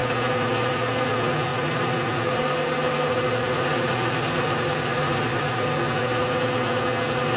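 Vertical milling machine running steadily, its end mill taking a light cut to mill a flat 60 thousandths deep on a small shaft held in a collet block. A steady mechanical hum.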